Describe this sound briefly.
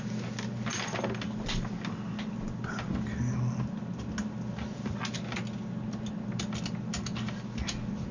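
Scattered clicks, taps and light rattles of cable plugs and connectors being handled as a radio is wired into a carpeted wooden speaker cabinet, over a steady low hum.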